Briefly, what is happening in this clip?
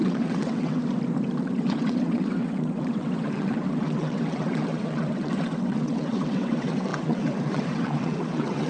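Wind and sea water washing against a rocky shore.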